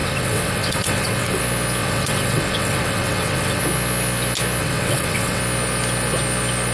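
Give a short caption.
Irregular small clicks of a lock pick and tension wrench working the pin stack of a Master Lock 4160 V-line 60 mm brass padlock, a few of them sharper, over a steady low hum.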